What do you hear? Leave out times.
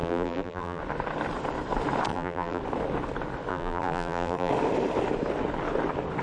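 Steady riding noise from a studded fat bike rolling over an icy trail: tyre noise with many small clicks and rattles, and wind on the microphone.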